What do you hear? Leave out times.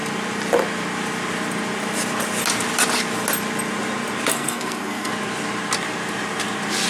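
Small hardware handled by hand on a side-by-side's door: scattered sharp clicks and clinks of bolts and parts against the door panel.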